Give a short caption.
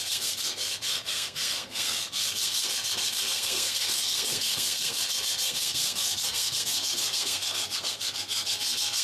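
Palm and fingers rubbing soft pastel into toothy pastel mat to blend the colours: a dry, scratchy hiss made of quick back-and-forth strokes.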